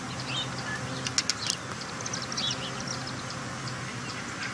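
Birds chirping in short high calls scattered through quiet outdoor ambience, over a faint steady hum.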